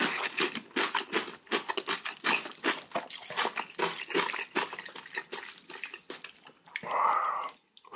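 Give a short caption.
Close-miked eating of spicy ramen with kimchi and oysters: rapid wet chewing and smacking, broken by several longer noodle slurps.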